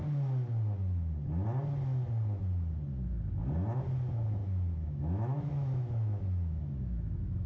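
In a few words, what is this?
car engine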